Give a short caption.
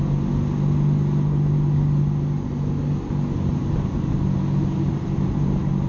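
A 1975 Honda CB200's parallel-twin engine running at a steady cruise on the road, with road noise, heard from the handlebars while riding through a tunnel.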